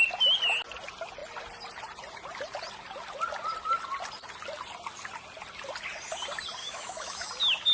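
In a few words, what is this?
water and birds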